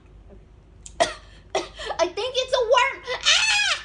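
A child's voice making high-pitched sounds without words after about a second of quiet, climbing to a loud squeal near the end.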